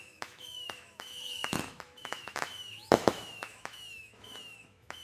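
Fireworks going off: a string of sharp bangs and pops, the loudest about two and a half seconds in, mixed with short falling whistles repeating about twice a second.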